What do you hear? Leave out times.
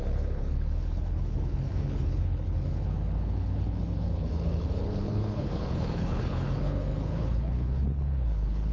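Car engine running with a low rumble, its pitch rising and falling a few times as it speeds up and slows.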